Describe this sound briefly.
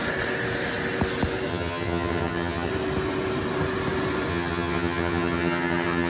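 Vacuum cleaner running steadily, sucking water out of a clogged air-conditioner condensate drain, with a few light knocks.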